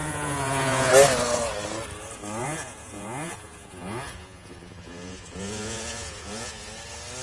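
Mini dirt bike engine revving up and down again and again as it rides over bumps. It is loudest about a second in, then drops in pitch.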